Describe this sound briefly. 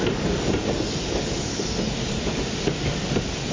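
Steam-hauled passenger train passing close by: a steady rumble and clatter of locomotive and carriage wheels over the rails.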